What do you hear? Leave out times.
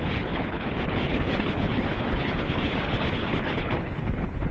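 Loud, steady wind rush on a cyclist's camera microphone from riding a road bike at speed.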